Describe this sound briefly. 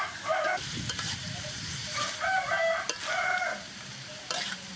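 Chicken pieces and ginger sizzling in an aluminium wok while a metal spatula stirs and scrapes them around the pan, with short squealing tonal sounds coming and going several times.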